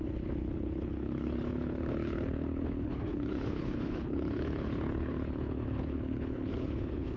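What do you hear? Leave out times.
Four-wheeler (ATV) engine running while riding along a road, its note shifting up and down a few times with speed.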